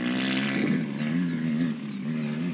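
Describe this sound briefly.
Indistinct voices talking in the background, louder in a few stretches.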